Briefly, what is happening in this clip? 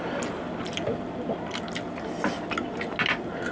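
Mealtime eating sounds: chewing and hands squishing curry and rice on plates. Several sharp clicks and taps are scattered through it, from a plastic serving ladle knocking against a bowl and plates.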